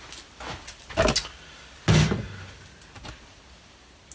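A few light knocks and clicks of things being handled on a workbench, with one louder thud about two seconds in; no motor is running.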